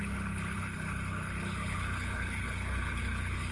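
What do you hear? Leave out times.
ATV engine running steadily as the quad rides along a rough trail, its note holding at a fairly even pitch and level.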